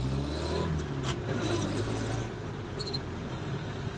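Jeepney engine running, heard from inside the crowded passenger cabin; its low hum shifts slightly in pitch in the first couple of seconds, then settles.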